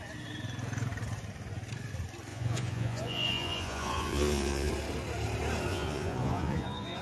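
Night street ambience: the low, steady rumble of passing motorbikes and e-rickshaws, growing louder midway, with scattered voices of people walking by and a short high beep about halfway through.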